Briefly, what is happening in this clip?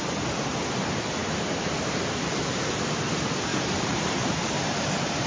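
Overflow water from a reservoir spillway rushing and splashing down small waterfalls over rock ledges, flowing with great force. A steady, even rush of whitewater.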